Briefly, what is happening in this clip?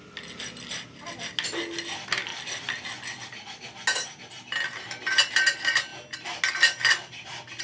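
Sheet-steel brick molds being handled and fitted together, giving irregular sharp metallic clanks and clinks, in clusters throughout.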